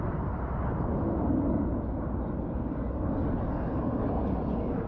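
Fighter jet engine rumbling steadily as the jet climbs.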